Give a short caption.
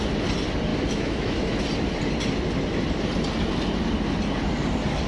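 Pakistan Railways PHA-20 2000 hp diesel locomotive running with a steady low engine rumble, heard up close beside the locomotive, with a few scattered metallic clanks.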